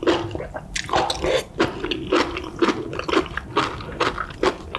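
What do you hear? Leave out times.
Close-miked chewing of a mouthful of spicy noodles.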